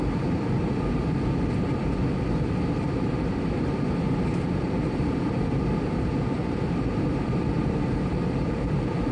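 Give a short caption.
Cabin noise from a window seat over the wing of an Airbus A320-214 in flight: the steady sound of its CFM56 engines and the airflow past the fuselage.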